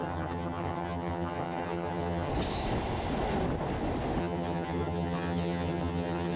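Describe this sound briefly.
Electric suburban local train running at speed, heard from the open doorway: a steady loud rumble of wheels on the track and rushing air.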